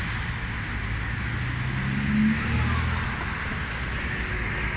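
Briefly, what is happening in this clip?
Steady rush of wind and road noise from a moving electric motorcycle.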